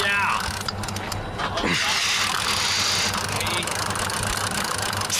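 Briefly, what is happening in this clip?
Twin Yamaha 300 outboard engines idling with a steady low hum.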